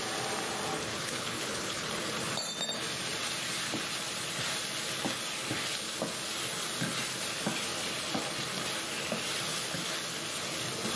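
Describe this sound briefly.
Freshly added chopped onion frying in hot oil in a non-stick frying pan, a steady sizzling hiss.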